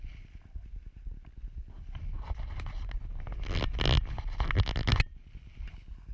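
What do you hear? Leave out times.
Skis scraping over packed snow, with wind rumbling on the microphone.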